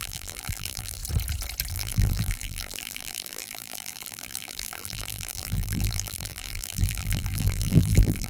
Water trickle
a little fountain i found on the camino de santiago. recording with my phone mic.
ambience, ambient, babbling, brook, bubbling, creek, daytime, drip, field-recording, flow, flowing, forest, gurgle, gurgling, liquid, meditation, meditative, nature, relaxation, relaxing, river, shallow, splash, stream, trickle, trickling, water, woodlands, woods